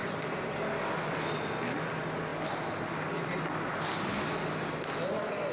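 Table tennis ball clicking off paddles and the table in scattered, uneven knocks, over background voices in a large hall.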